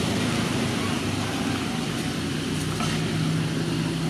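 A motor vehicle's engine rumbles steadily, and a low hum comes in about three seconds in.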